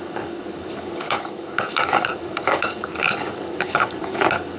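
Metal spoon stirring a thick, sticky mix of Nutella, mayonnaise and honey in a small glass bowl, clinking and scraping against the glass in irregular strokes.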